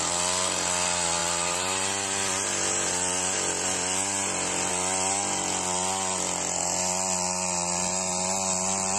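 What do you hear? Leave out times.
Small petrol engine of a walk-behind mini power tiller running at working speed while tilling, its note wavering under load. Late on the engine note sags and drops away, leaving a faint hiss.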